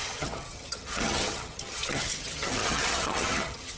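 Spatula stirring and scraping thick soap batter around a plastic pitcher, mixing purple colorant into cold process soap, with a couple of short knocks against the pitcher.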